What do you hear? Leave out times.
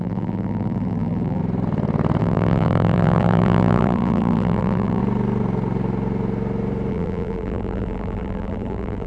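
Honda Africa Twin 1100 DCT's parallel-twin engine with its stock exhaust, under way.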